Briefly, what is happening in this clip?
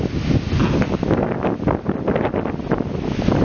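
Strong wind buffeting the microphone in a continuous low rush, over choppy water washing against the shore.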